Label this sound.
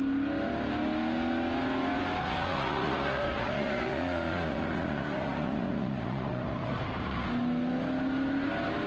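race truck engine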